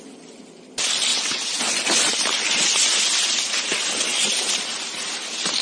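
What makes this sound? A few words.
leaves rustling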